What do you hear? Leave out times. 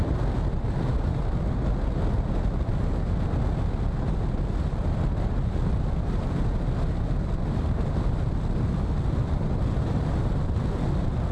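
Steady road noise of a car driving on a wet road, heard from inside the cabin: a constant low rumble of tyres and engine.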